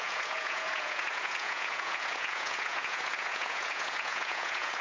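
Large theatre audience applauding steadily, a dense sustained clatter of many hands clapping, for the dancers' curtain-call bows at the end of the ballet.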